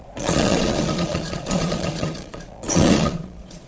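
Sewing machine stitching a zip into a suit's placket. It runs for about two seconds, stops briefly, then gives a second short burst about three seconds in.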